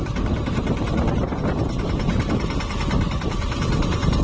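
Mahindra Yuvraj 215 tractor's single-cylinder diesel engine running steadily.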